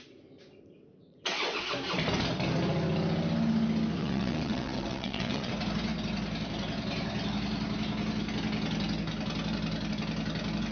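Harley-Davidson Twin Cam V-twin starting about one and a half seconds in, catching at once, then settling into a steady idle on a freshly loaded Vance & Hines FP3 tune.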